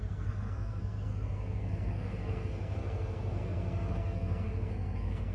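Outdoor background noise: a steady low rumble, with a faint engine-like hum in the middle.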